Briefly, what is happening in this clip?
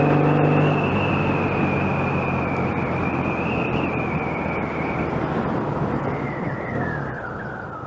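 Motorcycle engine running under way, heard from the rider's seat.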